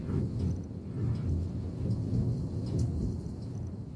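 Yutong coach cruising along a highway, heard from inside the cabin: a steady low rumble of engine and road noise.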